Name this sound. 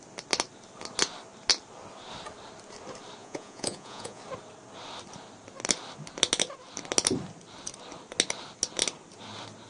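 knife scraping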